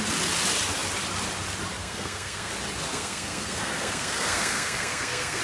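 Steady wash of small waves on open bay water with wind, and wind buffeting the microphone.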